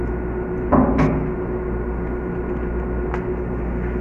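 Steady low electrical hum of the room, with a soft knock about half a second in, a few faint clicks, and a short brushing rustle close to the microphone near the end.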